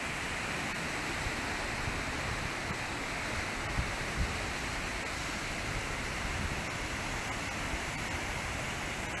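Rough ocean surf breaking and foaming over black volcanic rock: a steady, even rush of white water with no let-up.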